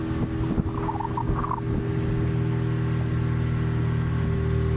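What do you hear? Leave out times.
Boat's outboard motor running at a steady speed while under way.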